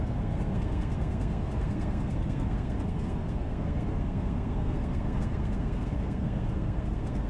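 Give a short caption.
Semi-truck at highway cruising speed, heard inside the cab: a steady low engine drone mixed with tyre and road noise, with a faint steady whine above it.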